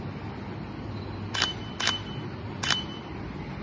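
Three camera shutter clicks while people pose for a photo, the first two about half a second apart and the third almost a second later.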